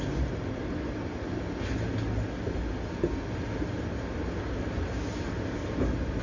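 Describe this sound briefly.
TTC Bombardier Flexity streetcar running, heard from inside the car: a steady low rumble from the wheels and drive, with scattered clicks and rattles.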